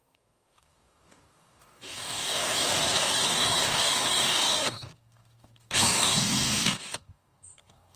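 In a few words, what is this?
drill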